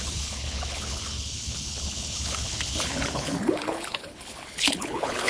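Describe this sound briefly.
Kayak paddling: the paddle dipping and splashing, with water dripping and trickling between strokes.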